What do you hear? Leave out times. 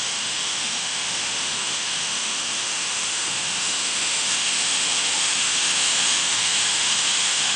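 KATO N-scale model trains running on Unitrack, giving a steady high hiss of wheels and motors that swells a little as the trains pass close by.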